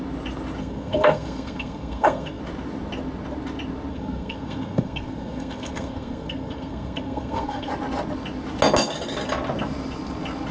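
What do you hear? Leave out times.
Sharp clicks and knocks of hand tools and wood handled at a bench vise.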